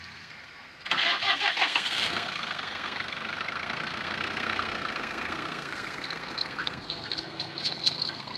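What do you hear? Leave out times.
Small pickup truck's engine running as the truck pulls away.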